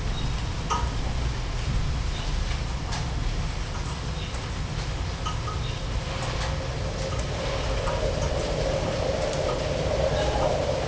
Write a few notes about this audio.
4.7.2008, 9:45, rainy morning, kitchen work, window open, raindrops on scaffold, coffee ready.